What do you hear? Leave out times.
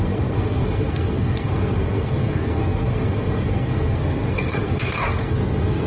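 A metal spoon clinking and scraping against a stainless steel bowl and a ceramic plate while sauce and seafood are spooned onto pasta. There are a few light taps early.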